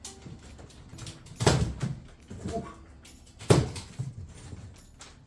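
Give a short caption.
Heavy thumps and knocks on a large cardboard shipping box, with quieter rustling between them. Four loud blows.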